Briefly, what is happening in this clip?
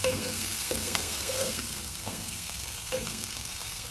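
Diced vegetables and bacon sizzling in a cast-iron skillet, stirred and scraped with a wooden spatula.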